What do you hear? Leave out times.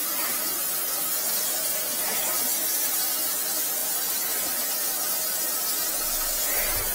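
Steady hiss of tap water running down a freshly cleaned sink drain, with a few faint handling knocks.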